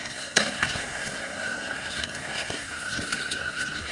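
Battery-powered Trackmaster Diesel 10 toy train's motor whirring faintly as it runs along plastic track, with a single click about half a second in.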